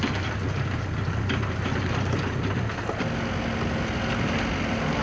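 A motorboat engine runs with a steady low drone, with scattered clicks and knocks. About two and a half seconds in, the sound changes to another steady engine hum with a held tone, from an excavator running at the burial pit.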